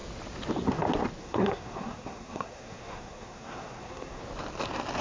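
Plastic and woven sacks being handled and shifted in an open car boot: a few short knocks and crinkles in the first half, then a quieter stretch and faint rustling that grows near the end.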